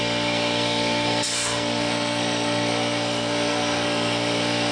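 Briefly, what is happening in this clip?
Pneumatic can crusher cycling, its air cylinder letting out three short loud hisses of compressed air.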